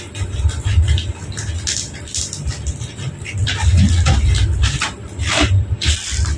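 Scissors cutting the plastic wrapping of a rolled foam mattress: faint, irregular snips and crinkles of the plastic film.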